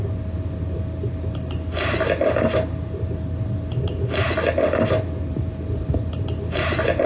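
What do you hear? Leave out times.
Magazine pages being turned one after another.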